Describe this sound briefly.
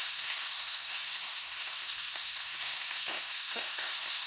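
Carrots and shredded cabbage sizzling steadily in hot oil in a wok, stirred with a spatula that scrapes and clicks against the pan now and then.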